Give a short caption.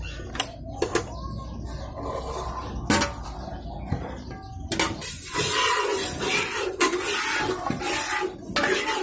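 A cow being hand-milked into a steel pail.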